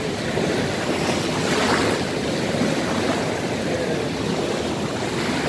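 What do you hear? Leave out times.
Small waves breaking and washing up on a sandy, rocky beach.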